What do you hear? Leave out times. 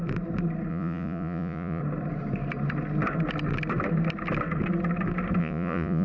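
Steady drone of a bicycle riding along a concrete path, with short knocks and rattles scattered through it.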